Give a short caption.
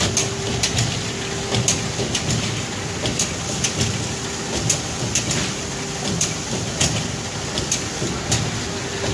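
Denim fabric relaxing machine running as the cloth feeds over its rollers.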